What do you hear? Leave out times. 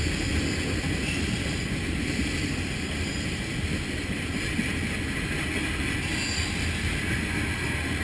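Freight cars rolling past: a steady rumble of steel wheels on the rails.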